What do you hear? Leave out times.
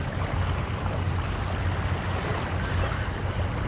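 Steady waterfront ambience: a low hum under an even wash of water and wind noise.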